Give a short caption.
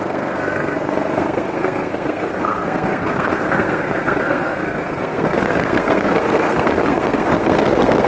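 Go-kart engine running hard at racing speed, heard from onboard with heavy crackling wind buffeting on the camera microphone.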